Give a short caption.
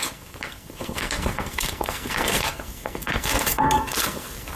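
A plastic bag of dumplings crinkling and rustling as it is handled and opened.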